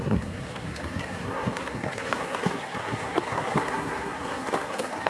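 Car driving slowly along a driveway: a steady hiss of tyres on the road surface.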